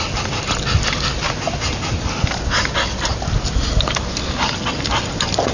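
A Weimaraner panting as it mouths and scuffles with a Muscovy duck, with soft scrapes and ticks throughout. A short, sharp burst of noise comes about five and a half seconds in.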